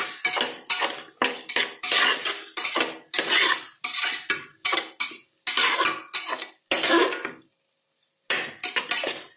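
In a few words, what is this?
spatula and pot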